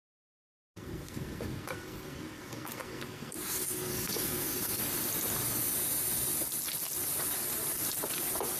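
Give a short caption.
Garden hose spraying water onto a flat board on the ground.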